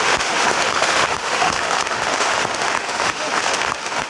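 Audience applauding, the clapping slowly dying down.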